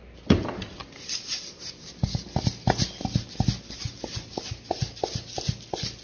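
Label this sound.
seasoning shaker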